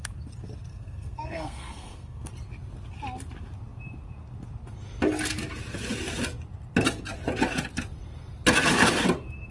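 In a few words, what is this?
shovel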